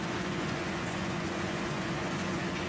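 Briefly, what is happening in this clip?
Kitchen stovetop cooking: a steady sizzling hiss over a constant low hum.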